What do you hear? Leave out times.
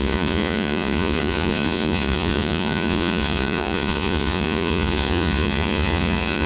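Loaded open-top freight cars of a rock train rolling past close by: a steady rumble and rattle of steel wheels on the rail, with occasional sharper clanks.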